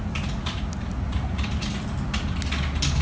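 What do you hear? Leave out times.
Fingers handling a strip of self-fusing rubber tape and its plastic release liner: irregular small clicks and crinkles, over a steady low hum.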